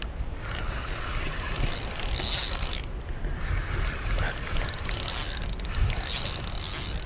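Fishing reel being cranked in bursts while fighting a hooked fish, its whirring heard about one and a half seconds in and again from about four and a half seconds in.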